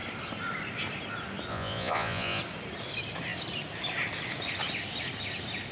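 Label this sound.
hand clap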